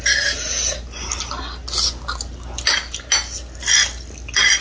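A spoon scraping and clinking against a dish during eating, with a few sharp clinks in the second half.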